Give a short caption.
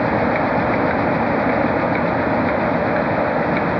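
Diesel locomotive hauling a train of loaded hopper wagons at walking pace, its engine running steadily.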